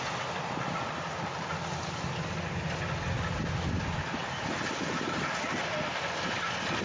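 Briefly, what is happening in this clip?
Rice combine harvester at work in a paddy field: a steady engine drone with irregular mechanical knocks and rattles.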